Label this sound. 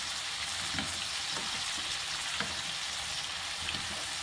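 frying pan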